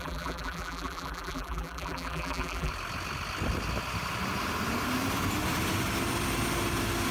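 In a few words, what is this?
truck engine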